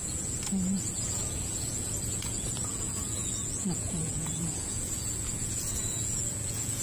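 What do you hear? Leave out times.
Steady high-pitched insect trill, like crickets, over quiet pond-side background.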